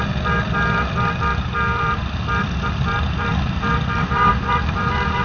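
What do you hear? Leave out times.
Low, steady rumble of a moving motorcycle's engine and wind, with vehicle horns honking on and off over it, several notes at once.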